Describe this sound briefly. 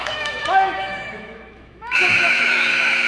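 Spectators shouting during a wrestling bout.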